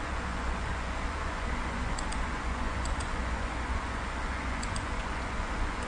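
Computer mouse clicking: three quick pairs of clicks, over a steady hiss and low hum.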